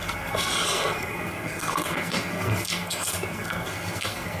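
A person biting into a slice of pizza and chewing it, with small crunching clicks at irregular intervals.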